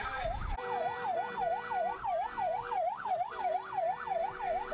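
Vehicle siren in fast yelp mode, its pitch sweeping up and down about four times a second. Just before the end it switches to a slow rising wail, and a lower steady tone sounds on and off beneath it.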